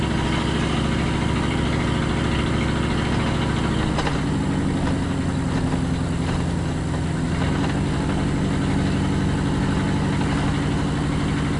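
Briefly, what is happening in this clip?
Car driving slowly, heard from inside the cabin: a steady engine hum that shifts slightly in pitch a couple of times as the speed changes.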